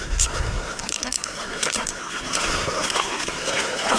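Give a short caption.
Short clicks and rattles from a baitcasting reel as it is handled and cranked.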